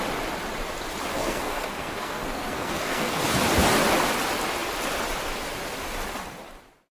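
Steady rushing noise, like surf or wind, swelling about three and a half seconds in, then fading and cutting off to silence near the end.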